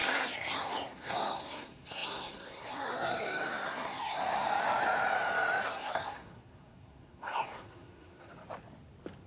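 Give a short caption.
Axial Exo electric RC buggy's motor whining as it climbs a sand slope, its pitch rising and falling with the throttle. It gives a few short throttle blips first.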